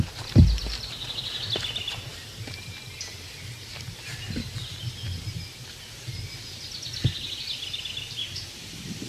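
A songbird singing a trilled phrase that falls in pitch, twice, over the low thuds of footsteps on wooden steps and grass; the loudest sound is a heavy footfall about half a second in.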